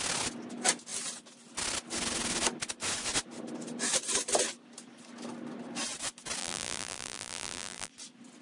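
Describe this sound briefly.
Hand sanding of the bare wood top of a 1941 Lane cedar chest with a sanding pad: scratchy back-and-forth strokes in irregular runs with short pauses between, over a faint steady hum.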